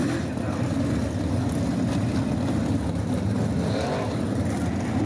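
Several winged sprint cars' 700-horsepower V8 engines running together at racing speed around a dirt oval, a loud, steady, rough engine noise with no break.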